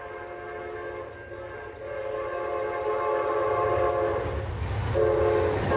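Amtrak P42DC diesel locomotive approaching and sounding its multi-note air horn in long and short blasts. The horn chord drops in pitch near the end as the locomotive passes, and the engine's rumble grows louder as it nears.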